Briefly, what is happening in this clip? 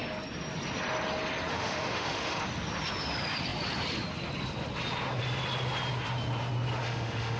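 HAL Tejas light combat aircraft's turbofan jet engine running as the jet lands.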